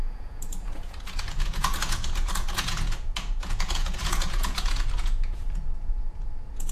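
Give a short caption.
Typing on a computer keyboard: quick runs of keystrokes broken by short pauses.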